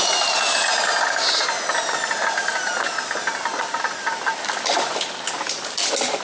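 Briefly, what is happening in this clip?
A power saw's motor winding down after being switched off.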